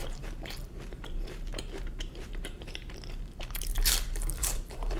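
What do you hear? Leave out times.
Crisp jalebi being bitten and chewed close to a microphone: sharp crunches at irregular moments between quieter chewing.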